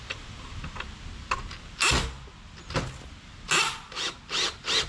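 Cordless drill driving a screw into a plywood panel in short trigger bursts, about seven of them starting about one and a half seconds in, some much louder than others.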